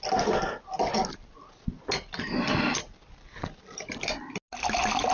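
Corkscrew being twisted into the cork of a wine bottle: a string of short creaks and clicks from the screw working through the cork. Near the end a louder, continuous sound starts suddenly.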